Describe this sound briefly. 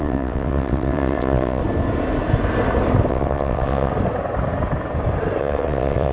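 Boeing 727's three Pratt & Whitney JT8D turbofan engines running steadily as the jet taxis and turns onto the runway: a loud, even rumble with a faint steady whine.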